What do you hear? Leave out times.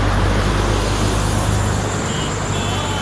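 Road noise from a moving vehicle.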